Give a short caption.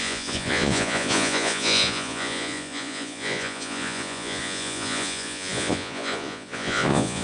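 Mountain bike being ridden over a dirt trail.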